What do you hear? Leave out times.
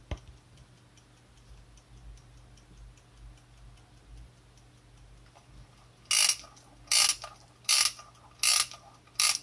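Soviet AChS aircraft cockpit clock being wound by its knob.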